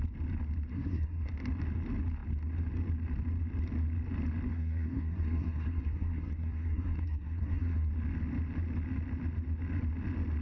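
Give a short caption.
Steady low rumble of wind and tyre-on-asphalt noise picked up by a camera mounted on a moving road bicycle.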